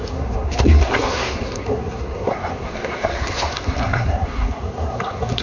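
Wooden rowboat being rowed with a long oar while a fishing net is paid out over the side: water splashing and lapping with small knocks of the oar and net, and one sharper knock about half a second in. A low rumble of wind runs underneath.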